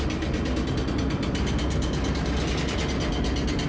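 Hydraulic excavator's diesel engine running at working revs, with a fast, even ticking clatter over a steady low rumble.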